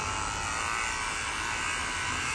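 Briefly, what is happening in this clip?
Small electric pet trimmer buzzing steadily while it clips the fur between a dog's paw pads. Its pitch dips and recovers again and again as the blade is pressed into the hair.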